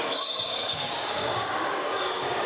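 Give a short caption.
A basketball bouncing repeatedly on a wooden court floor during play, with many short knocks throughout, echoing in a large sports hall.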